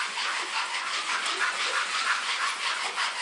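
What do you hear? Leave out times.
A bull terrier running on a handmade wooden carpet mill: a quick, even clatter of paws on the carpet belt and the belt and rollers turning, over a steady hiss.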